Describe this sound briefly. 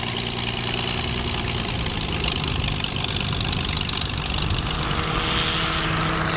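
Light aircraft piston engines and propellers running at low power as the planes taxi.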